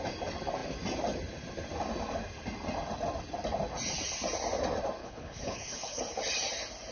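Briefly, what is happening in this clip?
A train of passenger coaches rolling past, its wheels clattering rhythmically over the rail joints.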